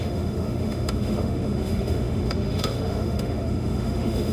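A handful of light clinks of a metal fork and cutlery against dishes, over a steady low rumble of restaurant background noise.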